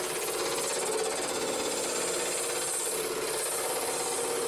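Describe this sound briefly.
Wood lathe spinning a mallee burl and epoxy resin blank while a turning tool cuts it: a steady hum with a hiss of shavings coming off.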